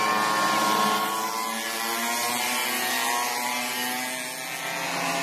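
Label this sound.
pocket bike engine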